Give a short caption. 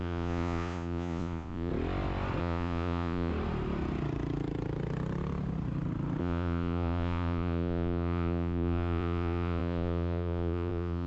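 Enduro dirt bike engine, up close, revving up and down over and over as the bike is picked slowly over rocky trail.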